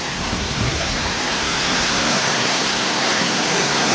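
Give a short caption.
Wind blowing through the trees, a steady rustling hiss of leaves.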